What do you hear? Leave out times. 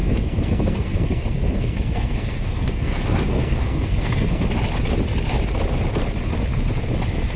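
Wind buffeting the microphone of a mountain bike rider's camera at speed, mixed with tyre noise and the clatter of the bike over a wet, muddy trail.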